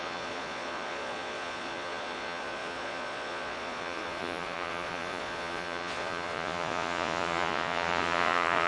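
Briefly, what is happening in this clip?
Steady city traffic noise.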